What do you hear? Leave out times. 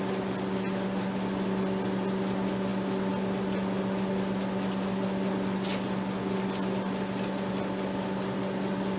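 Steady electrical hum with a strong low tone and fainter overtones, with a few faint clicks.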